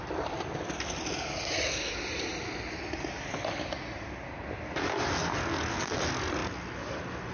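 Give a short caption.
Wheels rolling on the concrete of a skatepark over a steady low rumble.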